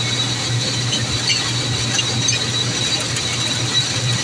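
Bus engine running steadily while the bus drives along, heard from inside the driver's cab: an even low drone with road noise and a thin, steady high whine.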